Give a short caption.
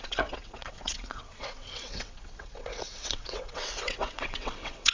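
Close-miked eating of raw Arctic surf clam: wet biting and chewing with many sharp mouth clicks, over a steady low hum.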